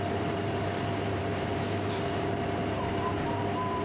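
Steady mechanical hum of refrigerated display cases with a few steady tones over a low drone, and a few faint short high tones about three seconds in.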